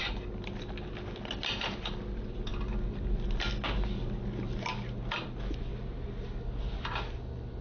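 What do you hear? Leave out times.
Metal motorcycle front-end parts being handled and fitted by hand: clinking, scraping and rubbing.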